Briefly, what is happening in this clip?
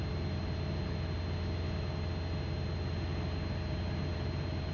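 Steady drone of a single-engine piston light aircraft's engine and propeller at cruise power, heard from inside the cabin, with a thin steady high-pitched whine above it.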